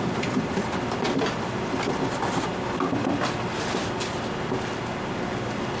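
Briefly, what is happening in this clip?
Corrugated cardboard being handled and folded while a display stand is put together.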